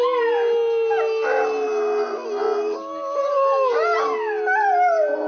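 Dogo Argentino dog howling in long, drawn-out howls that rise and fall in pitch, with several tones overlapping.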